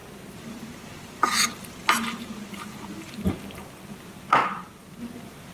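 A spoon knocking and scraping against a bowl and a plastic cutting board while spinach-corn filling is scooped and spread on bread slices: a short scrape about a second in, then a few sharp clicks, the loudest about four seconds in.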